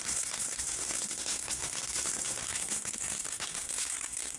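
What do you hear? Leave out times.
Category 1 crackling ground fountain burning: a steady hissing spray of sparks with dense crackling.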